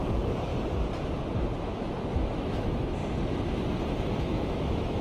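Ocean surf breaking and washing through the shallows in a steady, loud rush, with wind buffeting the microphone.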